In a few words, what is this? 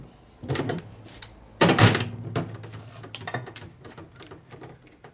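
power driver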